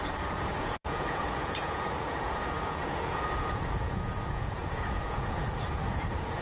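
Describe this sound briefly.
Diesel engines of heavy machinery running steadily.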